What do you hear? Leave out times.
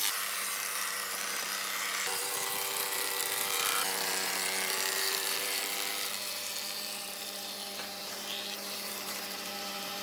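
Woodworking jointer and thickness planer running, their cutter heads planing boards: a steady machine whine with the hiss of cutting, changing abruptly several times.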